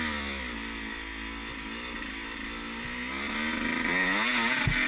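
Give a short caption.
Dirt bike engine revving up and down through the gears on a rough trail, its pitch climbing and dropping again and again. Several sharp knocks and clatter come from the bike hitting bumps.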